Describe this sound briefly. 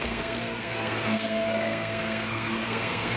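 Corded upright vacuum cleaner running steadily over carpet, its motor giving a constant hum.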